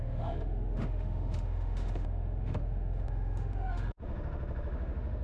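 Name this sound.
boat engine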